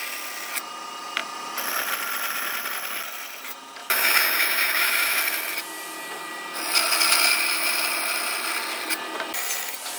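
Band saw running and resawing pine boards lengthwise into thin slats, a steady rasping cut. The sound jumps abruptly in level and tone several times.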